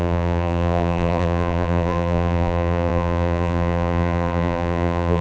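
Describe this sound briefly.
Dubai Metro train running steadily, heard from inside the carriage as an even rumble, with faint voices of passengers in the background.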